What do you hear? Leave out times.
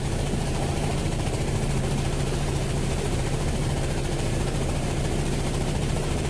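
A riverboat's engine running steadily at one unchanging pitch, heard from on board, under a constant broad hiss.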